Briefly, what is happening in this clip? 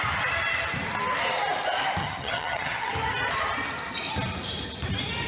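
A basketball bouncing on a hardwood gym floor during play, with players' running footsteps, echoing in a large gym.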